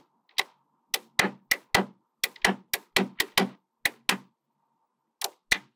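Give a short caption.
Small magnetic metal balls clicking sharply as they snap onto one another, in quick clusters of clicks with short silences between.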